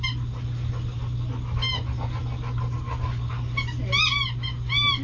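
A dog whining in short, high-pitched whimpers, one about one and a half seconds in and several close together near the end, over a steady low hum.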